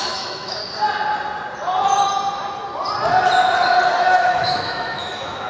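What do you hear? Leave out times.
Basketball game on a hardwood gym court: the ball bouncing repeatedly while voices call out, echoing in the large hall.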